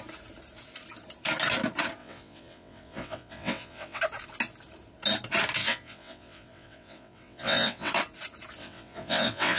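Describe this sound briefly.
Dishes being hand-washed in a stainless steel sink.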